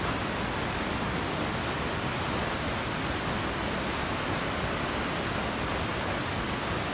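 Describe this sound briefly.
A steady, loud hiss of even noise across all pitches, like static, that switches on suddenly and holds a constant level with no rhythm or tone.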